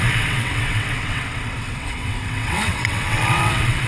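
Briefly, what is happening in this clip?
Honda CBR600 inline-four engine heard from onboard with wind rushing past, slowing down: the engine pitch falls in several glides as the bike sheds speed.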